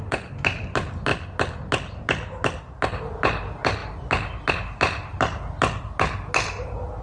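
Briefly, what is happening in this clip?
A knife being batoned down into a small stick of wood.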